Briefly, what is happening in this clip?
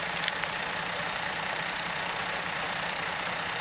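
Fire engine's engine running steadily at idle, a continuous low hum under an even noise.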